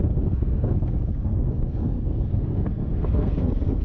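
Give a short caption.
Wind buffeting the microphone and water sloshing around a capsized Laser dinghy as it is being righted. A few short vocal sounds break through.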